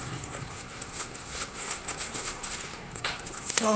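A hand in a thin plastic glove crumbling lemon square cake pieces over a dish: faint, scattered crinkling and light ticking as the crumbs are broken and dropped.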